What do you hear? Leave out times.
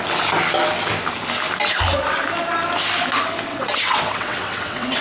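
Mung dal with bottle gourd poured into hot mustard-oil tempering in a kadai, sizzling loudly in a cloud of steam.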